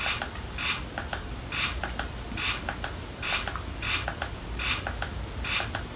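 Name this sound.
remote control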